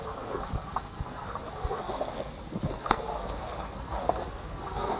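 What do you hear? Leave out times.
Water of a shallow stream splashing and trickling in irregular swells, with a few sharp clicks.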